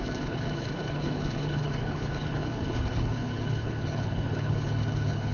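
Cabin noise of a Boeing 737-700 heard from a window seat over the wing: its CFM56 turbofan engines run steadily as the airliner rolls along the ground. There is a deep, even hum with a thin steady whine above it.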